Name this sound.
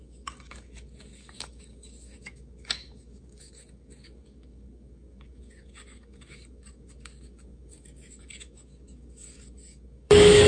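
table saw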